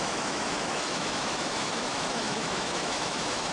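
Steady rushing of flowing water, a mountain river running fast and unbroken.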